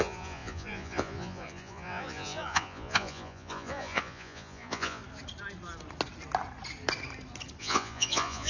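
Pickleball paddles hitting a hard plastic pickleball in a doubles rally, with ball bounces on the hard court: sharp pocks roughly once a second, some in quick pairs. Faint voices are heard in the background.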